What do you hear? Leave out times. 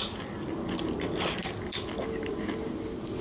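A person chewing a bacon cheeseburger and fries close to the microphone, with mouth noises and a few short sharp clicks.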